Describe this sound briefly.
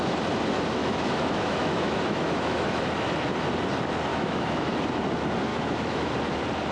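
Honda Super Cub's small single-cylinder engine running steadily at road speed, mixed with wind and tyre noise on the microphone.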